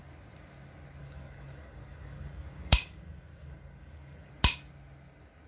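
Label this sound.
hand tools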